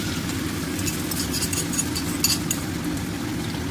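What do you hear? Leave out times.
A metal spatula scraping and clinking against a stainless steel wok as vegetables and egg are stir-fried. Under it are a low sizzle and a steady low hum.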